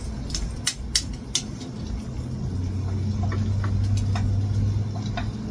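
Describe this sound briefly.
Beaten egg and chives poured into hot oil in a frying pan and frying.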